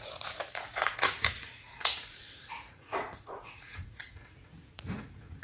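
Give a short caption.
Sheet of origami paper rustling and crinkling as it is folded and pressed into creases by hand on a tabletop, with irregular crisp snaps and taps.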